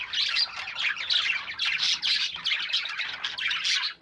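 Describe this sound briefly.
A group of show budgerigars chattering and warbling continuously with fast, dense chirps.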